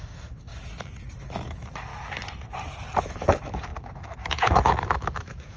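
A page of a large art book turned by hand: paper rustling and scraping with a couple of sharp ticks, loudest as the page sweeps over about four and a half seconds in.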